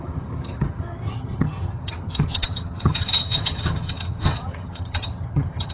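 Rusty steel chains of playground climbing equipment rattling and clinking against each other and a metal pole, a quick run of sharp metallic clinks starting about one and a half seconds in.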